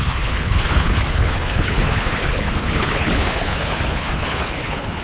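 Wind buffeting the microphone as a low rumble over a steady rush and hiss of water along the hull of a sailing yacht under way at about 5 knots.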